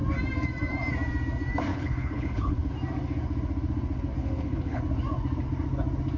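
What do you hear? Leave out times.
Motorcycle engine idling steadily, with people's voices talking over it now and then.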